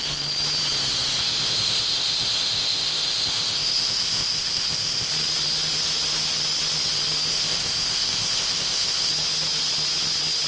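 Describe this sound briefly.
A drone's electric motors and propellers whining steadily in flight, loud and close, the whine stepping up and down in pitch a few times as the motor speed changes.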